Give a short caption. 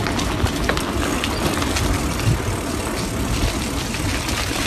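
Bicycle riding along a paved path strewn with fallen leaves: steady tyre and wind noise with a low rumble, and scattered light clicks.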